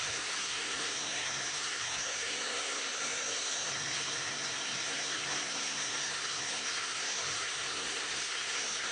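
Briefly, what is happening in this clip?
Small right-angle grinder with a sanding disc running steadily under load, grinding down a weld on an aluminium snowmobile skid rail; its whine wavers slightly as the pressure on the work changes.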